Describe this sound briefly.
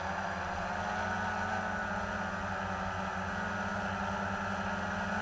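Blade 350 QX3 quadcopter's electric motors and propellers whining steadily, heard from its onboard camera, the pitch drifting up and down as the throttle changes, over a low rumble of wind on the microphone.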